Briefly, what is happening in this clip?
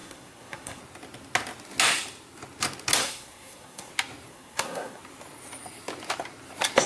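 Plastic pry tool working around the edge of an HP 15-ab173cl laptop's plastic base.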